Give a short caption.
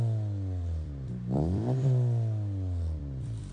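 Honda Civic FK's 1.5-litre turbocharged four-cylinder, fitted with an aftermarket downpipe, mid-pipe and single-exit tailpipe, revved in a series of short blips. Each one rises sharply and falls back toward idle, about half a dozen times, with a lull just before the last few.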